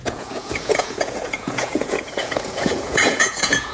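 Lengths of black aluminium extrusion clinking and knocking against one another as they are handled and set down, with a louder flurry of clatter about three seconds in.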